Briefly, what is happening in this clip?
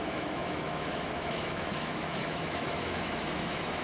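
Class 66 diesel freight locomotive running as it approaches and passes close by, its two-stroke engine a steady low rumble.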